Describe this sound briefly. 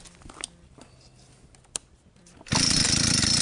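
Echo SRM-230 string trimmer's two-stroke engine being started after a carburetor rebuild.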